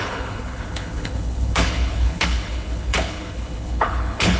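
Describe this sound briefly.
Old lift car starting and travelling up: a steady low motor hum under a string of sharp knocks and clanks, about eight of them, spaced irregularly.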